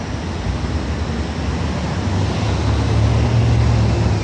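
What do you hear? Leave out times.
City street traffic.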